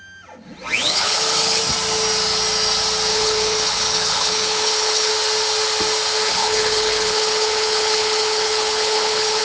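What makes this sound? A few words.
CNC router spindle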